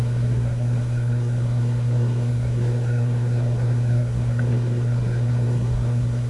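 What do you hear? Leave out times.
HO scale model train running on its track: a steady low hum and rumble at one even pitch.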